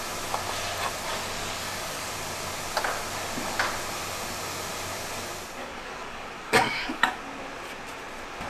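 Ceramic kiln furniture being set in place: light clinks of refractory posts against kiln shelves over steady factory background noise, then two sharper knocks about six and a half seconds in, the loudest sounds here. The background noise drops off about five and a half seconds in.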